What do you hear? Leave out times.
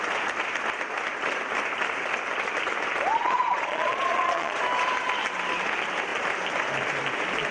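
Large audience applauding steadily, a dense clapping that does not let up.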